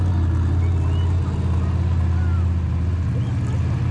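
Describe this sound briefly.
Raminator monster truck's engine running loud and revving as the truck jumps and drives over the crushed cars, with people's voices and shouts rising above it at times.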